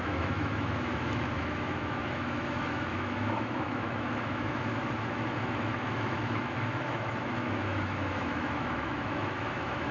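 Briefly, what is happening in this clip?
Peterson 1700D horizontal grinder running steadily under load while grinding waste wood.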